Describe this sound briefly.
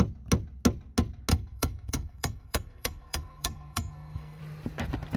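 Hammer tapping the threaded top of a Smart ForFour rear shock absorber's shaft to drive it down through its top mounting hardware.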